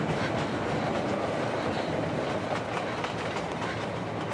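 Subway train running, a steady rumble with the wheels clattering over the rail joints, heard from inside the car.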